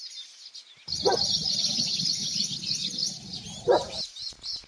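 Baya weaver colony chattering: dense, high, rapid chirping that sets in suddenly about a second in and stops abruptly about four seconds in, with fainter chirps before and after. Two short, louder, lower calls stand out, the louder one near the end of the chattering.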